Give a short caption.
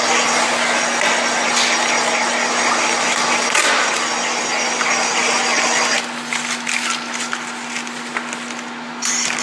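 Handheld propane torch burning with a steady rushing hiss as it is swept along a car's vinyl-wrapped rocker panel to warm the vinyl.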